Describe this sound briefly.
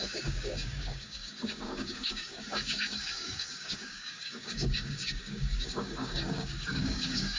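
Sea water heard through an underwater camera: low, muffled surges of moving water that come and go several times, with scattered sharp clicks and crackles.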